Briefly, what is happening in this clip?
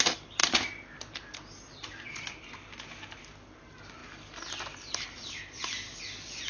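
Clear protective plastic film being peeled off a new iPad, crinkling and crackling in scattered bursts. A few sharp clicks cut in.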